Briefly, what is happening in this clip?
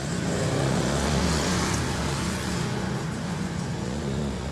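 A car passing by.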